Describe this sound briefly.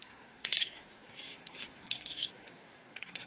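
Large copper-capped billet (a 'mega bopper') striking the platform on a thick flint biface.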